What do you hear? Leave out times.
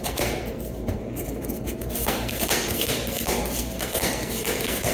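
A deck of tarot cards being shuffled by hand.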